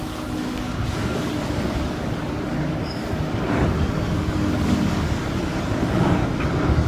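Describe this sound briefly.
Engine running steadily among city traffic noise, with a few brief louder swells as vehicles pass.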